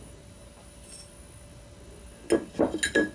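Near-quiet kitchen, then three light clinks in quick succession near the end as a coffee scoop and a stainless steel travel mug are handled while scooping grounds.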